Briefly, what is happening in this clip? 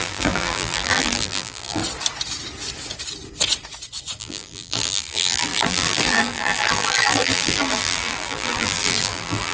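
Scattered light metal clicks and rubbing as a stuck swivel and 10 mm socket are worked off an engine block drain plug by a gloved hand.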